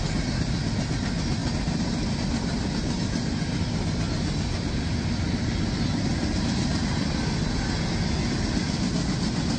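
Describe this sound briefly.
Open hopper cars of a CSX freight train rolling past, running empty to a rock quarry: a steady, unbroken rumble of steel wheels on rail.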